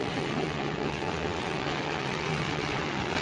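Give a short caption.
Snack production-line machinery running: a steady motor hum with the continuous rattle of a rotating stainless-steel drum tumbling snack sticks.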